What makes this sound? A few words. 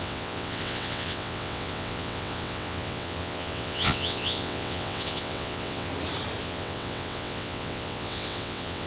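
bird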